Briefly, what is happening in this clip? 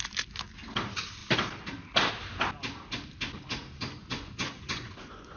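Hammering.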